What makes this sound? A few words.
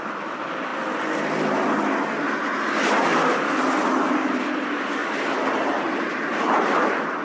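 car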